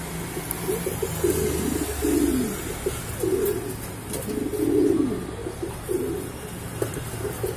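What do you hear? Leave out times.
Reverse Wing Pouter pigeons cooing over and over, a run of short low coos rising and falling in pitch, over a steady low rumble.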